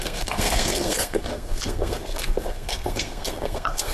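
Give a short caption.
Close-miked eating.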